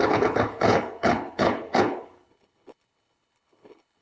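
Cordless drill/driver driving a screw into wood in a series of short trigger bursts, the last few a little under half a second apart, stopping about two and a half seconds in.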